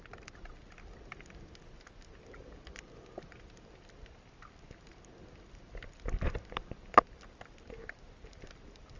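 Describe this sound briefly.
Underwater sound picked up by a camera held below the surface: a low wash of water noise scattered with sharp clicks and crackles.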